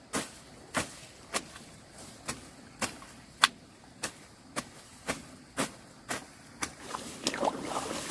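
Steady sharp knocks, a little under two a second.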